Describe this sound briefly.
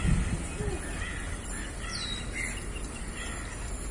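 Birds calling outdoors.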